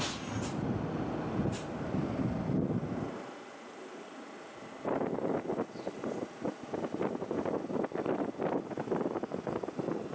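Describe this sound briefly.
Bombardier R62A subway train moving slowly along the track: a steady low rumble.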